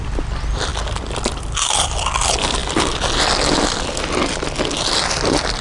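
Chewing and crunching of crispy fried food eaten by hand, with one loud crisp bite about one and a half seconds in followed by softer crunches.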